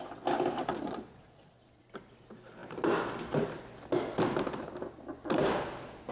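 Plastic trim panel being prised off a Suzuki GSX-R1000's bodywork by hand. It starts with a soft rustle of plastic, then comes a string of sharp clicks and light knocks as the clips and fasteners let go.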